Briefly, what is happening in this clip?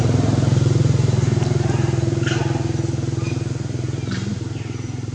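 A motor vehicle engine passing by.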